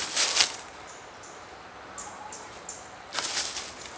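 Two short bursts of rustling in dry leaves and forest undergrowth, one at the start and one a little after three seconds in. Faint high chirps sound in the quiet between them.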